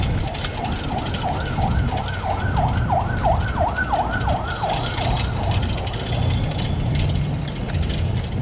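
Emergency vehicle siren on a nearby road, a quick rising-and-falling yelp about twice a second, growing louder to a peak midway and then fading away, over the steady low rumble of wind and riding noise. A brief ringing tone sounds near the end.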